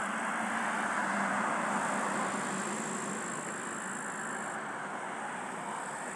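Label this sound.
jet airliner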